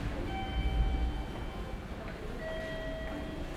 yokohama, train station, ticket gates
At the central train station nearby the train gates with ticket slot machines that travelers need to pass and enter their ticket. A train driving in the station on the upper level.
international city scapes - topographic field recordings and social ambiences
30 June, ~12:00